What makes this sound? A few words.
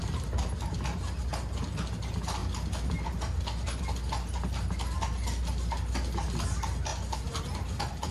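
horse hooves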